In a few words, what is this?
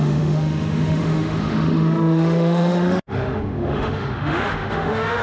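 race car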